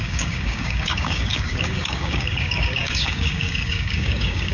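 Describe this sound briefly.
Eating sounds.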